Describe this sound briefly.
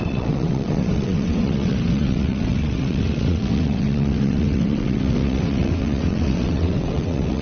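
Many small motor scooter engines running together in a slow-moving convoy, a dense steady drone whose pitch rises and falls as riders throttle up and ease off.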